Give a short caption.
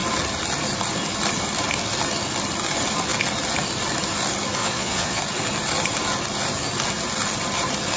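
Green coffee beans, a 1 kg batch, tumbling and rattling in the rotating drum of a 3 kg Mill City roaster turning at about 40 rpm.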